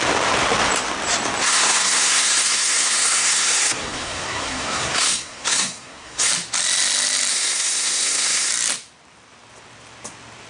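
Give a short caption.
Cordless drill driving long screws into a laminated wooden bow knee.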